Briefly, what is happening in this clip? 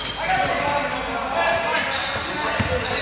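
Basketball bouncing on a hardwood gym floor during play, with short high sneaker squeaks a few times and players and spectators calling out, all echoing in a large gym.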